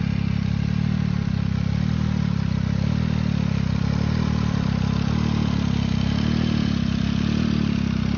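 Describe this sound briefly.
MV Agusta Brutale 800 RR's inline three-cylinder engine on an MV Agusta Corse Trio titanium exhaust, idling steadily.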